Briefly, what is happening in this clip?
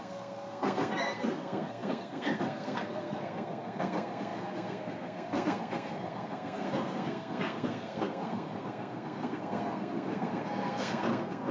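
Running noise heard from inside a JR Kyushu 305 series electric motor car on the move: a continuous rolling rumble with irregular sharp clicks and knocks from the wheels passing over rail joints and track.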